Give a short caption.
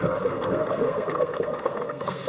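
Scuba diver breathing through a regulator underwater.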